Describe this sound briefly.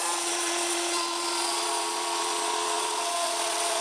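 Triton plunge router running at full speed on the Workcentre carriage, cutting a 5 mm deep rebate for a housing joint across a board. It gives a steady whine that dips briefly in pitch a few times under load.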